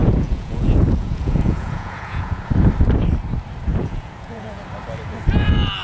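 Wind buffeting the microphone in uneven low rumbles, with indistinct voices in the background and one loud shout near the end.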